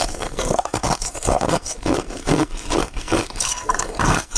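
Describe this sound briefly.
Thin flakes of pure ice being bitten and chewed close to a clip-on microphone, a dense run of crisp crunches.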